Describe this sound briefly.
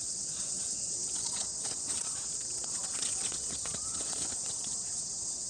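Steady, high-pitched insect chorus, like crickets, under scattered sharp plastic clicks and taps as a hollow plastic toy ball is handled, twisted open and filled with candies.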